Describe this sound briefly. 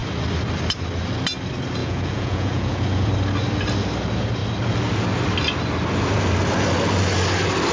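Dense road traffic of buses and cars.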